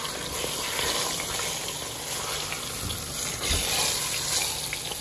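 Floured beef shank sizzling steadily as it browns in hot olive oil in an enamelled Dutch oven, lifted and turned with tongs.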